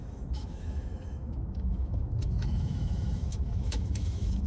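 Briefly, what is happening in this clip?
A steady low rumble with a handful of sharp clicks and taps from plastic EVAP vapour-line quick-connectors being pried and worked loose with a small flathead screwdriver.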